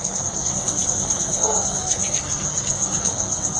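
A steady high-pitched trill that pulses rapidly and evenly, typical of an insect such as a cricket.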